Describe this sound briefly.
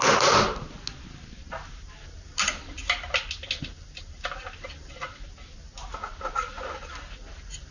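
Metal parts of an electric motor being handled: a few light clicks and taps.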